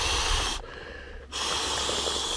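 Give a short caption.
Two long breaths blown by mouth into the one-way valve of a Trekology Aluft inflatable camping pillow, each a rushing hiss of air.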